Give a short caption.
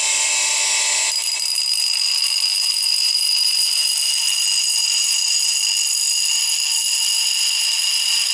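Bench grinder's abrasive wheel grinding down the jaws of a steel open-end spanner, a steady high-pitched grinding whine.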